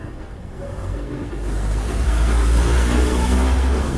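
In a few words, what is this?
vehicle engine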